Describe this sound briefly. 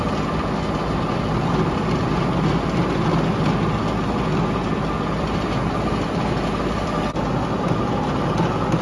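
New Holland compact tractor's diesel engine running steadily under load while it drives a King Kutter II rotary tiller through the soil.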